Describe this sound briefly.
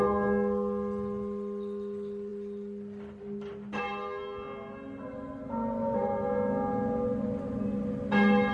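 Fully muffled church bells rung in mourning.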